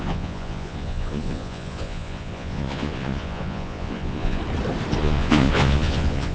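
Wind buffeting the microphone over water washing against a boat's hull, a steady low rumble, with a sharp knock just before the end.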